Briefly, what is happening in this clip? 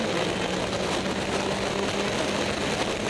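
Caterham SP/300.R race car's engine heard from the cockpit under wind rush, running at fairly steady revs on track.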